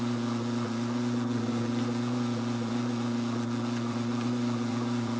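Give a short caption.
Strauch Mad Batt'r electric drum carder running steadily at about half its top speed, its motor and drums giving an even hum of several held tones.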